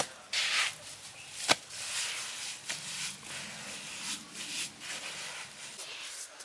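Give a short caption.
Bare hands patting, pressing and smearing wet cement mortar onto the earth walls of a dug hollow, a rough scraping and rubbing.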